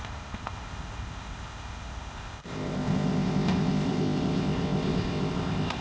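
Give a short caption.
A few sharp, short knocks of a baseball being hit and fielded, over a low outdoor rumble.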